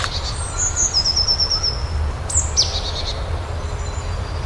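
Forest birds singing: a quick trill of about seven high notes a little past a second in, then a couple of sharp falling calls about two and a half seconds in, over a steady low rumble.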